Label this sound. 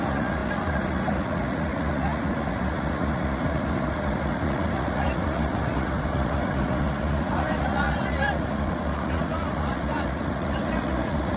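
combine harvester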